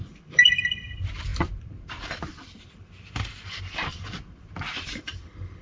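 Styrene-board sheets with pasted paper prints being picked up and handled over a cutting mat, in several short rustles and scrapes. About half a second in, a small hard object is set down with a sharp clink that rings briefly.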